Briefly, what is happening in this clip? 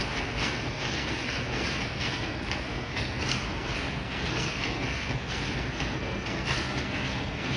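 Sri Lanka Railways Class M10A diesel locomotive running steadily with a low drone as it pulls a train of coaches out of the station.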